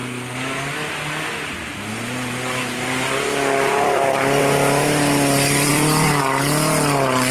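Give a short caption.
Off-road 4x4's engine revving hard under load through a muddy creek, its pitch climbing and wavering up and down.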